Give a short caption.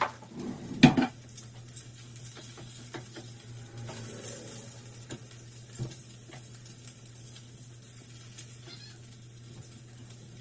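Cutlets frying in a pan.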